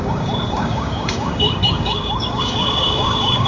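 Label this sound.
siren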